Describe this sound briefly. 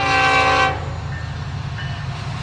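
Air horn of a Norfolk Southern EMD SD70ACe diesel locomotive.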